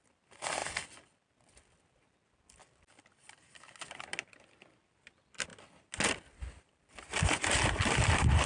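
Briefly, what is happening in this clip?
Sparse light rustles and clicks.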